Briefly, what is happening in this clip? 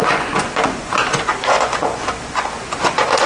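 Handling noise from an RC short course truck's plastic chassis and its packaging insert being held and turned by hand.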